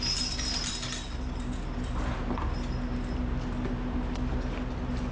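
Stainless steel harness chains and rings jingling as a draft horse harness is handled, stopping about a second in. After that a steady low hum with a few faint clinks.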